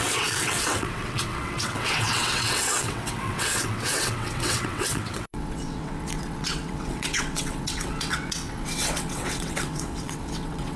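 Close-miked eating: teeth tearing and biting meat off a large braised pork bone in dense bursts. After a sudden cut, soft sticky chewing of gelatinous braised meat, with many short wet smacking clicks over a steady low hum.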